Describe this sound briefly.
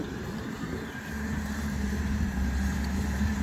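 Diesel engine of a Volvo wheeled excavator running steadily as it works, loading a dump truck.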